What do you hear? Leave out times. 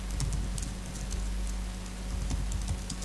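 Computer keyboard being typed on: irregular, separate key clicks, over a steady low hum.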